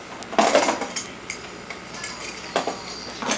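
Light clatter of hard objects being handled: a few separate sharp knocks and clicks, the busiest about half a second in and more near the end.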